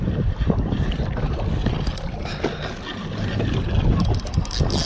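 Steady low rumble aboard a fishing boat, with wind buffeting the microphone and scattered light knocks.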